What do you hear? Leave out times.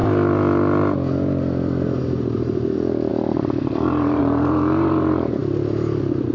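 Hummer 125 cc quad bike's engine running while riding, its pitch rising and falling with the throttle.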